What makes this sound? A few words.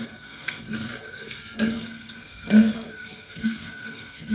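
stirring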